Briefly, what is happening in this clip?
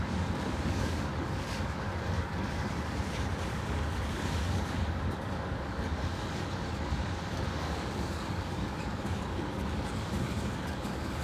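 Freight train of covered hopper cars rolling past steadily, wheels running on the rails.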